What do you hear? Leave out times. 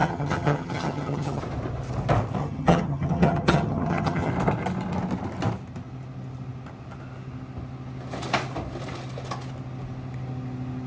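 Diesel engine of a Freightliner M2 rear-loader garbage truck idling steadily.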